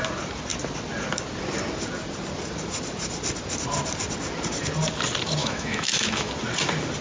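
Pencil drawing on tracing paper: faint, soft scratching strokes. From about two-thirds of the way in, several louder sharp crackles as the sheet of tracing paper is lifted and handled.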